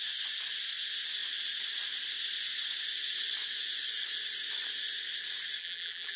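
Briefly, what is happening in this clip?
Cicadas singing in chorus.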